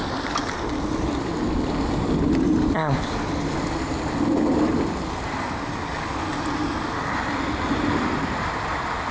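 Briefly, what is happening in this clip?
Steady wind noise on the microphone.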